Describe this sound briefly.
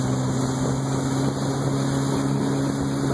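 Personal watercraft engine running underway with wind noise on the microphone.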